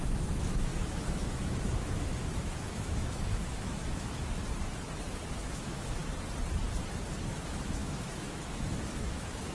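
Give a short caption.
Steady rain with low rolling thunder.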